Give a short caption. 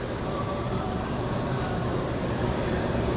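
Steady low rumbling background noise with a faint hum, growing gradually louder; no clear speech.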